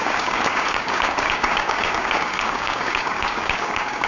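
Audience applauding, with one person's sharp, close claps standing out above it at about four a second from about a second in.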